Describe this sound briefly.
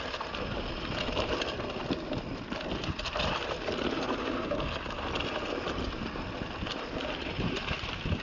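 Polygon Siskiu D5 mountain bike riding down a dirt trail: tyres rumbling over the ground with irregular rattles and knocks from the bike, and wind on the camera's microphone.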